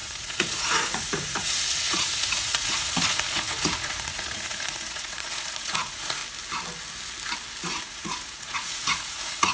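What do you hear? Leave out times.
Scrambled eggs and chorizo sizzling in a nonstick frying pan while a metal fork stirs and scrapes them, with frequent sharp taps of the fork against the pan.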